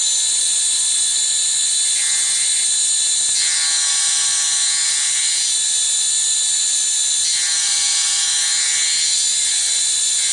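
Deckel FP1 milling machine in horizontal mode cutting a steel rail with an indexable-insert cutter: a steady, high-pitched whine made of many held tones that starts abruptly and cuts off abruptly.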